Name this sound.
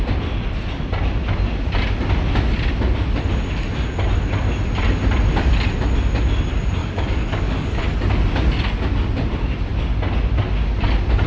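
subway train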